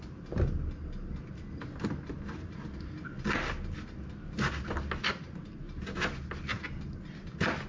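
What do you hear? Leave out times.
Kitchen knife slicing a tomato on a plastic cutting board: scattered, irregular knocks of the blade meeting the board, about a dozen, over a steady low hum.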